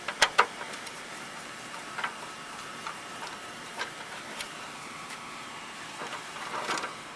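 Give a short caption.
Screwdriver driving screws into a plastic lawnmower engine cover.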